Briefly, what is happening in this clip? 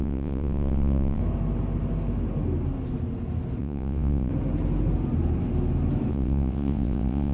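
Running noise of a 2020 Isuzu Erga city bus under way, heard from inside: the diesel engine and drivetrain rumble steadily over road noise.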